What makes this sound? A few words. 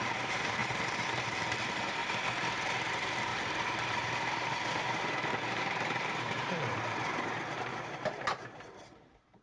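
food processor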